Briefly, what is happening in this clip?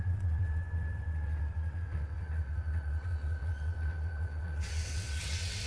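Freight train of double-stack intermodal well cars rolling past close by: a steady low rumble of steel wheels on rail with repeated clicks of wheels over rail joints. A thin, steady high-pitched squeal of wheel flanges runs over the rumble.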